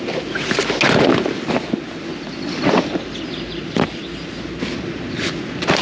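Camping gear being tossed out of a tent onto grass while packing up: rustling of nylon bags and fabric, with three sharp thumps about a second in, in the middle and near the end as sandals and a dry bag land.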